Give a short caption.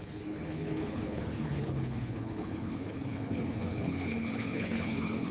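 Road traffic passing on a wet city street, with a steady rumble of engines and tyres.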